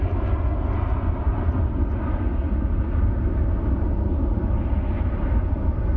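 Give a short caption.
Boeing 727's three Pratt & Whitney JT8D turbofans in a low flypast: a steady engine hum and high whine.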